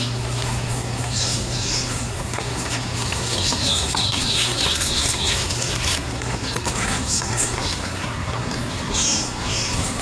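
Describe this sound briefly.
Forest birds calling: many short high chirps and quick falling notes.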